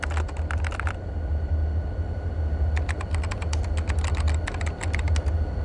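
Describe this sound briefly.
Rapid typing on a keyboard.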